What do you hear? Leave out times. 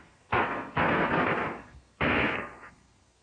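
A gunfight: dozens of gunshots at irregular spacing, some in quick runs, each ringing briefly.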